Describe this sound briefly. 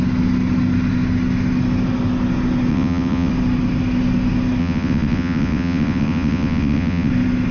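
John Deere 4755 tractor's six-cylinder turbo-diesel engine running steadily under ploughing load, heard from the cab, with a constant low drone that holds the same pitch throughout.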